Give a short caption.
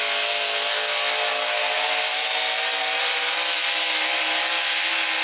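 V8 engine of a hot rod pulling tractor running hard at high revs under load as it drags the weight sled.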